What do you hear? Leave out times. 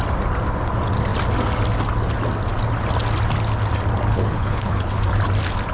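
Steady rush of creek water around a drifting kayak, over a low rumble, with faint light clicks now and then.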